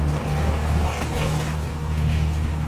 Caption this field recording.
Waves washing on the shore in Korcula island, Croatia, near the port.